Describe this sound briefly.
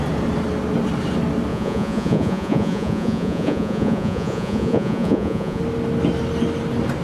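QR 2000 class diesel railmotor under way, heard from inside.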